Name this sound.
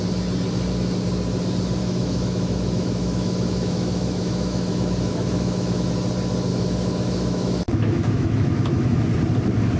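boat engine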